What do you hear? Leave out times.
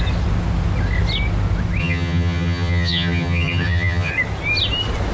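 Birds chirping.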